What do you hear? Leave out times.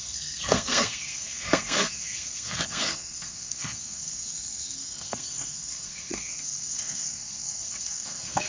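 Large kitchen knife cutting on a wooden cutting board.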